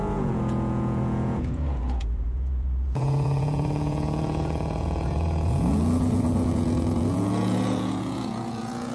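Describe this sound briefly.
Drag-racing truck engine inside the cab: low idle.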